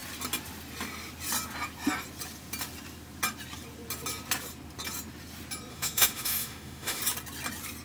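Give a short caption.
Horumon cooking in a pan. Metal utensils clink and scrape irregularly against the pan as the pieces are stirred, over a steady sizzle.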